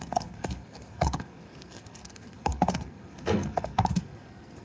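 Typing on a computer keyboard: scattered key clicks and a few short runs of keystrokes with pauses between them.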